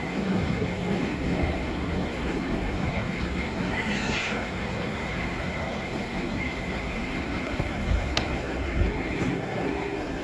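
A cat meows once, a short high meow that rises and then falls in pitch, about halfway through. A single small click comes a few seconds later.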